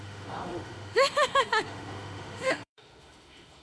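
A woman laughing in four quick, loud bursts over a steady low hum. The sound cuts off suddenly about three seconds in, and a quieter background follows.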